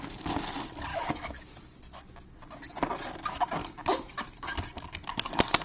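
Plastic shrink-wrap being torn and crinkled off a cardboard trading-card box, then the box lid opened and the foil wrapper inside handled: irregular crackles and clicks, busier in the second half.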